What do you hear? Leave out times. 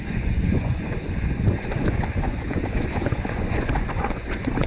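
Mountain bike descending a dirt singletrack at speed: a steady low rush of wind on the rider-mounted microphone, with tyres running over dirt and dry leaves and the bike rattling with dense, irregular knocks over the bumps.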